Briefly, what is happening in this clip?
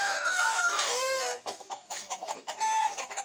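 An Aseel rooster crowing.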